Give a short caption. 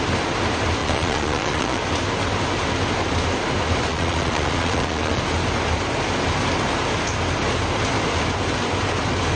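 A steady, even rushing noise with a low rumble beneath it, unchanging throughout.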